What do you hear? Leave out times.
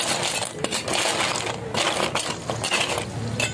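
Sea snail shells clattering and clinking against a metal wok and against each other while a metal spatula stirs them. The spatula scrapes the pan, and the clatter eases off briefly a few times.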